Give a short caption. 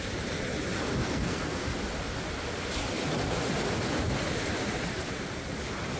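Sea waves breaking on the shore.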